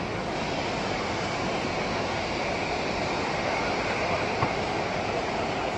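Rolls-Royce Trent 700 turbofans of an Airbus A330-300 running at taxi power, a steady rushing jet-engine noise.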